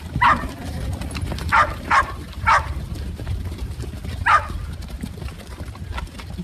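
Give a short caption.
A flock of sheep moving on dirt.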